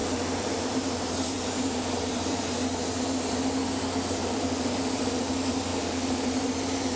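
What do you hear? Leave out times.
Gravity-feed paint spray gun hissing steadily as it sprays the hull, over a steady low hum.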